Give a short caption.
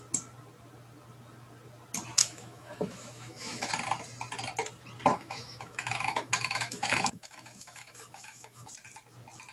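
Computer keyboard clicks. A few single clicks come first.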